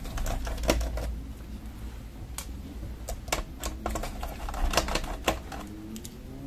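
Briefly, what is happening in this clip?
Light, scattered clicks and clatter of a Toshiba Satellite C660 laptop keyboard's keys and plastic as gloved hands press on and work the keyboard loose from the case.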